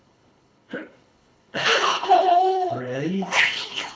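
A toddler's loud, high-pitched squealing laugh, lasting about two seconds from halfway in, as he is bounced up high by a parent lying beneath him.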